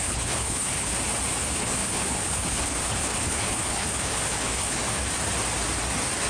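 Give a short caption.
Steady rush of water from a small waterfall cascading down over rocks.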